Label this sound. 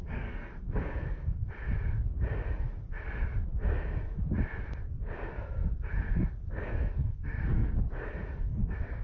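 breathing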